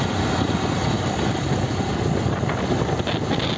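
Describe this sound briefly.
Wind buffeting the microphone over the drone of a moving motorbike and its road noise, steady throughout.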